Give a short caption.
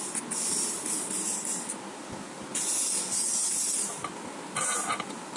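Paper tape being peeled off its roll and wrapped around a motor casing: a long, high hissing rasp.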